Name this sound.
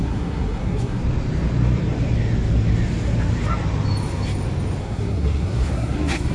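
motorcycle engine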